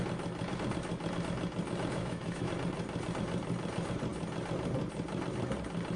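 Treadle sewing machine running at a steady fast pace, its needle stitching continuously while embroidering; it stops at the very end.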